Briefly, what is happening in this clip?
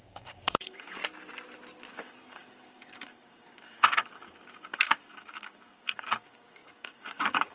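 Irregular metallic clinks, knocks and scrapes as a G35's driveshaft is worked loose and handled under the car.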